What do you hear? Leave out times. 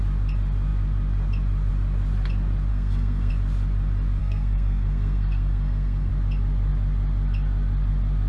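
Therapy laser unit beeping steadily while it emits.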